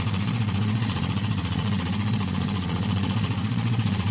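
Sailing yacht's inboard engine running steadily at idle, heard close up from inside the cabin as an even, rapidly pulsing low tone.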